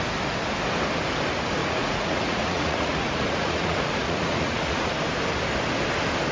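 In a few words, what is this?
waterfall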